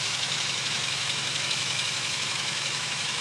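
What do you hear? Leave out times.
Steady background hum and hiss with no distinct events.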